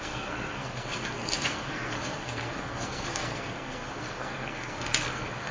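Fingers mashing a green chilli with salt against a steel plate: faint, scattered scrapes and light clicks, the sharpest about four and a half seconds in.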